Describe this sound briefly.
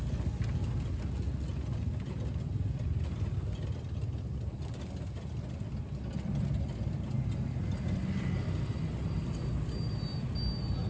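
Steady rumble of road traffic, with motorbike and bus engines passing.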